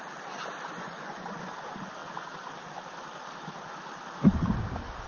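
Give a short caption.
Steady rush of flowing river water.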